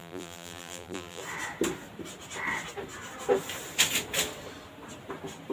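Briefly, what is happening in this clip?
Marker writing on a whiteboard: a run of short, faint strokes, one letter after another.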